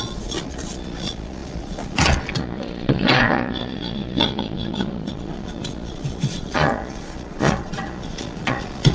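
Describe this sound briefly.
Metal hand tools clinking and knocking against the mower deck's metal parts while the deck belts are fitted and tightened. There are scattered sharp clinks.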